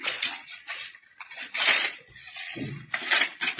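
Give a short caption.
Paper sachet of baking powder crinkling and rustling in the hand as it is emptied onto flour, a series of short irregular crackles.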